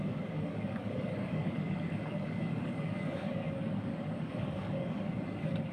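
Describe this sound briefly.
Steady rushing rumble of a commercial gas wok burner at high flame under a wok of water at a rolling boil.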